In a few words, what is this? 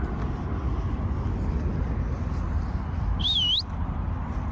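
whistle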